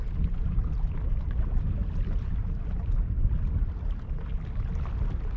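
Wind buffeting the microphone: a steady, gusting low rumble with no clear tone in it.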